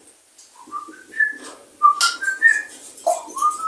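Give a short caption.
African grey parrot whistling short rising notes, broken by several sharp, brief squawks or clicks.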